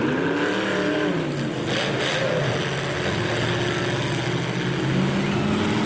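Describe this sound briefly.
Several demolition-derby minivans and small trucks revving hard, their engine notes rising and falling over one another, with occasional sharp crashes of the vehicles ramming each other.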